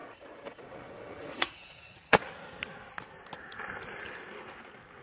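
Skateboard wheels rolling over concrete, with a few sharp clacks of the board striking the ground, the loudest about two seconds in.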